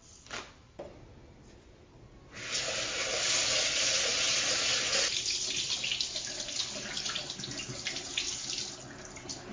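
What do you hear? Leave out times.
Rustling of a sack of rice and its plastic liner and dry basmati rice being poured into a rice cooker's inner pot.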